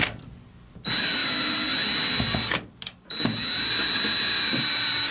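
Cordless drill with a Phillips bit backing out control board mounting screws, its motor running in two steady bursts of about two seconds each, with a short pause between, each carrying a constant high whine.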